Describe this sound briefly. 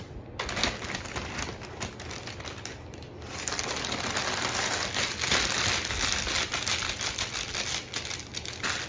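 Clear plastic packaging bags crinkling and rustling as they are handled.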